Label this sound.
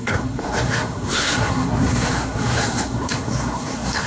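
noodle slurping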